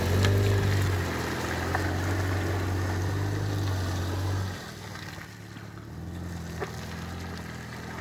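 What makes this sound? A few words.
car engine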